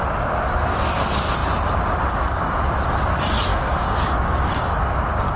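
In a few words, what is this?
bird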